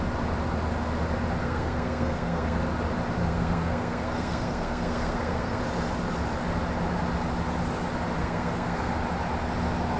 Austin, Crow Ln., Sprinkler and building air-conditioner
USA, Texas, Austin, Sprinkler, building air-conditioner, Binaural
TX, USA, 11 November 2011, 01:14